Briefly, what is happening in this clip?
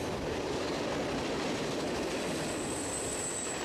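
Mixed freight train of covered hoppers, tank cars and flatcars rolling past, a steady, loud noise of steel wheels on rails.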